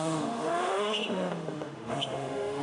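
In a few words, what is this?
car engine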